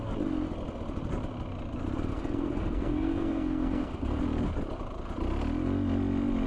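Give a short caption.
2021 Husqvarna TE250i's two-stroke single-cylinder engine being ridden hard, its pitch climbing and dropping over and over with the throttle.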